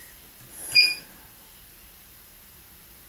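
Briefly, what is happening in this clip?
Turnigy 9XR radio transmitter beeping as its buttons are pressed.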